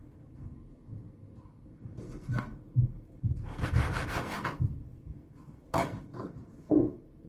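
A dough cutter's blade scrapes across a wooden cutting board as it cuts through soft risen dough, with a longer scrape about halfway through. Two sharp knocks follow near the end.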